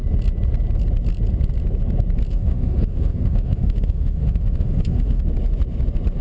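Steady low rumble of a car driving, engine and tyre noise heard from inside the cabin on a snow-covered road.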